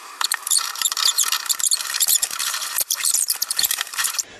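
Squeaky, crackling rubbing of plumber's thread-seal tape on a bathtub spout's threaded pipe as the spout is fitted, with many small ticks, dying away after about four seconds. A single sharp click comes near the end.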